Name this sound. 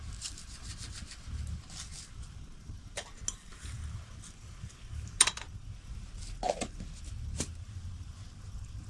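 sewing machine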